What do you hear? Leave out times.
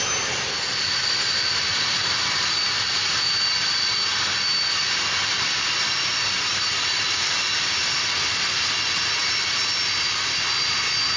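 Manifest freight train's boxcars rolling past: a steady rumble and roar of steel wheels on rail, with thin high-pitched whines held over it.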